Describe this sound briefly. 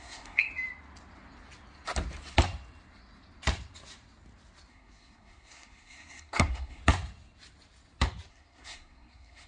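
Basketball bouncing on concrete as it is dribbled.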